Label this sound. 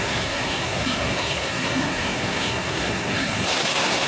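rain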